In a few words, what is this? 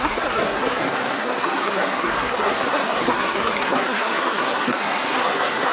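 stream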